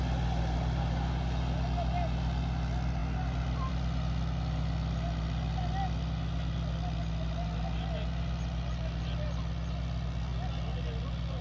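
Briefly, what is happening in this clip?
Two diesel farm tractors, a Mahindra 575 and a John Deere 5042D, running together.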